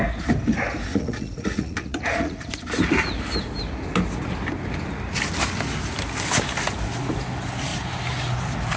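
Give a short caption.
Small clicks, knocks and brief squeaks of plastic garden-hose fittings being handled and threaded onto an IBC tote's bottom valve.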